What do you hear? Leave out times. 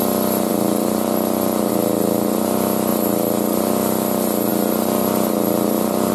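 A steady, engine-like mechanical hum.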